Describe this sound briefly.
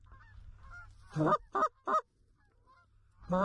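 Goose honks in quick bursts of three or four short notes.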